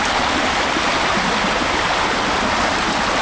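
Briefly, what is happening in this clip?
The River Dove, a shallow river, running over rocks in small riffles: a steady sound of flowing water.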